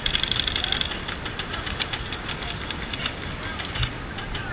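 An airsoft gun firing a short rapid full-auto burst, under a second long, starting about a quarter second in. Scattered sharp single clicks of further airsoft shots follow.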